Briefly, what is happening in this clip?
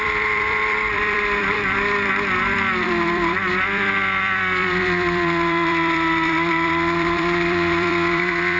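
Sportbike's inline-four engine at race pace, its revs climbing and falling in long sweeps through gear changes and corners.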